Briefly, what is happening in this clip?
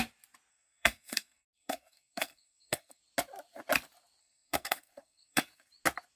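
A machete chopping into a length of green bamboo.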